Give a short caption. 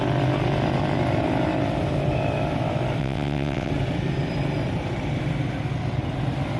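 Road traffic: motorcycle and car engines running close by.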